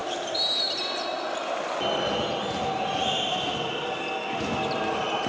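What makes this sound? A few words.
basketball crowd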